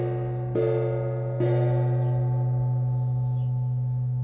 wasserorchester, wasser gong
H2Orchester des Mobilen Musik Museums - Instrument Wassergong - temporärer Standort - VW Autostadt
weitere Informationen unter